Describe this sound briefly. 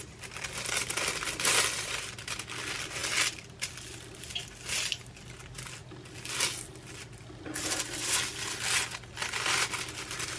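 Thin printed wrapping paper rustling and crinkling as it is handled and folded, coming and going in irregular bouts, with a few sharp clicks, over a faint steady hum.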